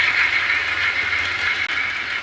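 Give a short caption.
Model trains running on a layout.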